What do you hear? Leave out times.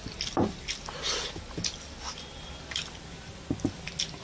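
Eating by hand: chewing and wet squishing as rice and gravy are mixed with the fingers on a steel plate.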